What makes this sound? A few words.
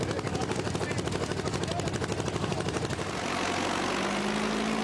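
tractor engine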